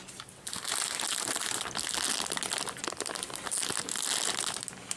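Clear plastic snack bag crinkling as it is handled and worked open, in bursts from about a second in until near the end.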